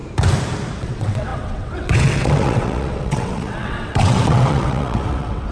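Volleyballs being spiked, three hard smacks about two seconds apart, each ringing on in the echo of a large sports hall.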